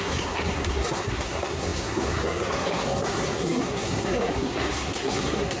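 City street ambience: footsteps on a paved sidewalk with indistinct voices of passers-by.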